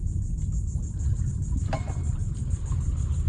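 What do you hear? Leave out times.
Insects trilling in a fast, even pulse over a steady low rumble of wind on the microphone.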